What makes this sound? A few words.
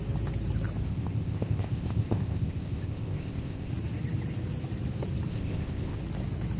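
fishing cast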